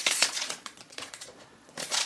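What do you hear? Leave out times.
Foil wrapper of a trading card pack crinkling in bursts as it is handled and opened by hand.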